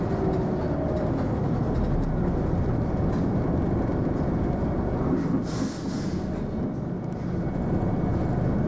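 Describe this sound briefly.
Scania N94UB Omnidekka double-decker bus under way, heard from the upper deck: its five-cylinder diesel engine drones, its level stepping as it changes gear, with a whine that rises and falls, road noise and body rattles.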